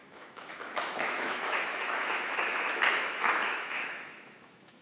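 Audience applauding: the clapping swells about a second in, holds for about three seconds, then fades out.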